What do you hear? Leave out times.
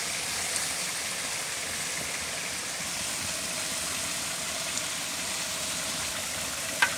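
Chicken pieces frying in a pan over a wood fire: a steady sizzle, broken by two sharp clicks and a few fainter ones.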